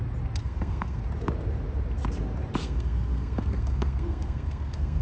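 Ball being struck back and forth in a rally: sharp, short clicks about every half second, unevenly spaced, over a steady low rumble.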